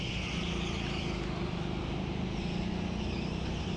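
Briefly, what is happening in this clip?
Go-kart engine running steadily at racing speed, heard from on board the kart.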